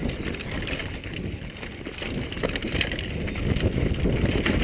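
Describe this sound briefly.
Mountain bike descending a dirt forest trail: wind buffeting the microphone over the rattle of the bike and its tyres on the ground, with many small knocks from bumps.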